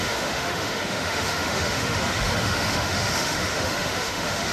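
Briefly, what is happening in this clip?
Rough sea surf breaking and washing around rocks, a steady rush of water noise.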